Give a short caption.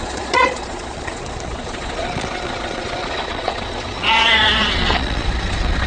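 Sheep bleating.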